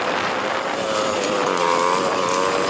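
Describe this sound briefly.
A vehicle's engine running steadily while driving.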